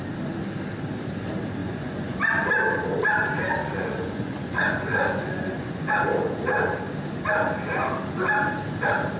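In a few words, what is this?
dog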